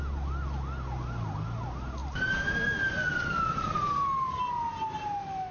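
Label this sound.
siren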